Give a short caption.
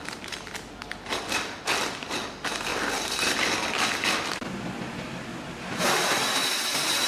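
Automatic weighing and packing machine for plastic parts running.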